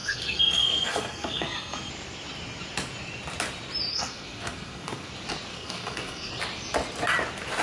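Light clicks, taps and rustles of painted card pieces being handled on a wooden frame tied with string, with a few brief faint high chirps.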